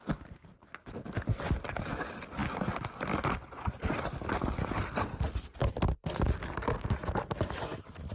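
Cardboard shipping box being opened and rummaged through: irregular rustling, crinkling and knocks of cardboard and packing.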